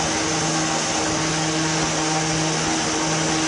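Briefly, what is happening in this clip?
Angle grinder with a diamond core bit running steadily at constant pitch, grinding a tap hole through a granite countertop with water cooling the cut.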